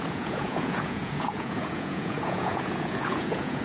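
River water flowing steadily over rocks, a constant rushing noise.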